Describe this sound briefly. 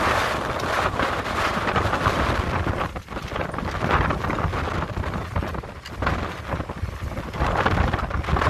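Storm-force wind gusts buffeting the microphone in a loud, continuous rush.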